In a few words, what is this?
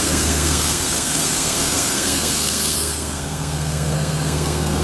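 engine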